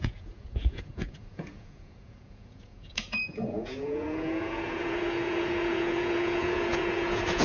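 Epson CW-6000A label printer powering up: a few clicks, a short beep about three seconds in, then its fans spin up with a rising whine that settles into a steady, noisy whirring hum with a hiss. A couple of sharper clicks near the end.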